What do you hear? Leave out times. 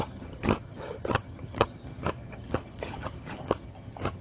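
A man chewing a mouthful of raw beef liver with his lips closed.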